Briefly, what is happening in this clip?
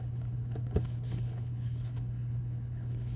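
A cardboard toy-drone box with a clear plastic window being handled and turned in the hands: scattered clicks, taps and light rustles, over a steady low hum.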